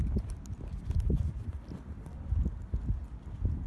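Footsteps of a person walking on paving stones, heard as a steady series of dull low thumps at walking pace, with a few faint clicks.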